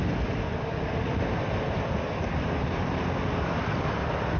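Steady wind rush over the microphone while riding a Honda Forza 300 scooter, with the scooter's engine and road noise running underneath at an even, low-rev pace.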